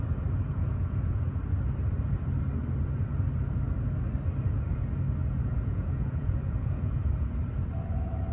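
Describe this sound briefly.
Automatic tunnel car wash running as a school bus goes through, a steady low rumble muffled by the viewing window's glass.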